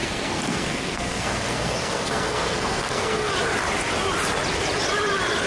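Steady rushing of a river flowing past, with faint voices in the background in the second half.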